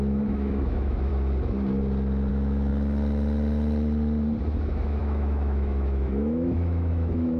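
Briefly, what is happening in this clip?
Maserati MC20's twin-turbo V6 under hard acceleration, heard from outside at the rear of the car: the revs climb steadily and drop sharply at each gearshift, several times over.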